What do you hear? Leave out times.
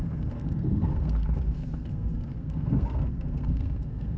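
Car driving along a city street, heard from inside the cabin: a steady low engine and road rumble.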